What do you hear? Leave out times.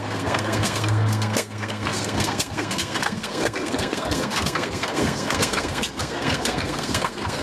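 Vintage engine with large spoked flywheels, mounted on a steel-wheeled cart, running steadily with a quick, even beat of firing strokes.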